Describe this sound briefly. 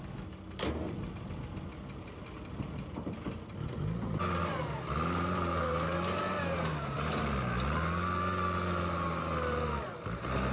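Dump truck tipping a load of rocky soil, with a few sharp knocks of rocks falling over a low engine hum.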